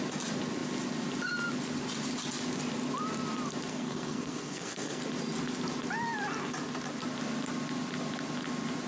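A newborn kitten suckling milk from a bottle nipple, faint: soft clicks from the sucking, and three short, tiny mews spread through it.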